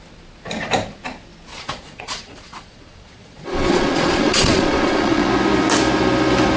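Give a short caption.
A few light metallic clicks of steel hex nuts being set in place by hand.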